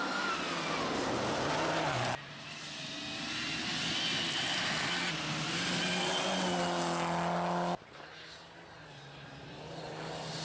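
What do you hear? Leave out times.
Rally cars at speed on gravel stages, engines revving hard and dropping back again and again through gear changes, over the hiss of tyres and flung gravel. The sound changes abruptly a couple of times as one car's pass cuts to the next.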